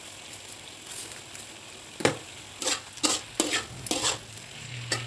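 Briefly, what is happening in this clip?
Tofu cubes with chili, shallot and garlic sizzling in oil in a wok.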